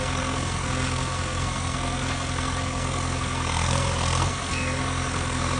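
A steady, engine-like drone running evenly at one constant pitch, like an engine idling.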